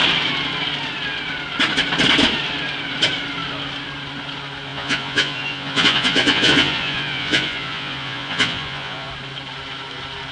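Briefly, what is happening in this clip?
Antonov An-2 biplane's radial engine being started: it turns over with a steady hum while single cylinders fire in irregular coughs and pops, without catching and running.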